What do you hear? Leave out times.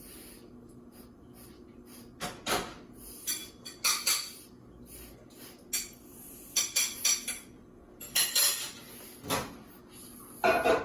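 Dishes and utensils clattering.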